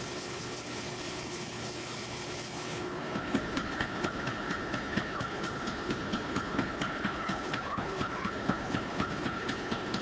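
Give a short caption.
A steady rushing noise.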